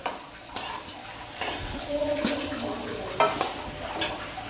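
Slotted spatula stir-frying diced onion and capsicum in hot oil in a kadai: a steady sizzle, with irregular scrapes and taps of the spatula against the pan.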